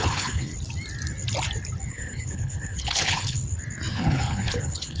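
Hooked catfish thrashing in shallow water as it is lifted out by hand. A few faint, brief splashes and sloshes, the loudest a little past two and a half seconds in.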